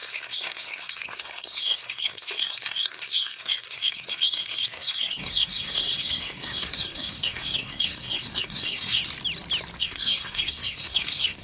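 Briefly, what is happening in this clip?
Small songbirds chirping and trilling in a dense run of short, quick notes over the steady rush of flowing water.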